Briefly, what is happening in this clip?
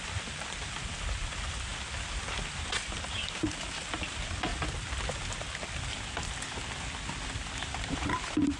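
Steady rain falling on a wet concrete path and surrounding plants.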